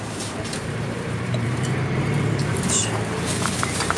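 A plastic bag rustling and crinkling as it is handled, heard as light scattered clicks over a steady low hum.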